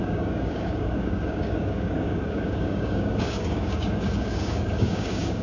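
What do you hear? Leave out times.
Steady low background rumble of room noise.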